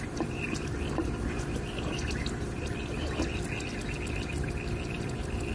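Water spraying steadily from a handheld shower head fed by a pump-up plastic pressure sprayer tank. Two short squeaky blips come about half a second in.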